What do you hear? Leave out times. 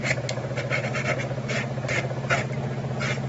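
Sandpaper rubbed over a small plastic tumbler in a run of short, irregular strokes, scuffing the surface so that epoxy will adhere. A steady low hum runs underneath.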